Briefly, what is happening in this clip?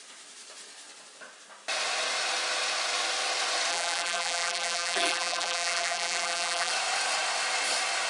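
Soft towel rustling on a wet kitten.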